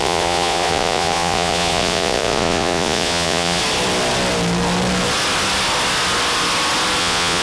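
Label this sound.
tractor engine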